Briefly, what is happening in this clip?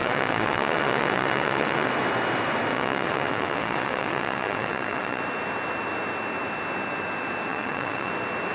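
Radio-controlled model airplane's motor and propeller heard from onboard in flight: a high whine over heavy rushing airflow noise.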